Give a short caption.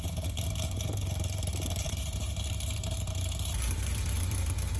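Cammed Corvette C6 V8, with a Texas Speed Stage 3 cam, headers, an off-road X-pipe and Z06 mufflers, being warm-started.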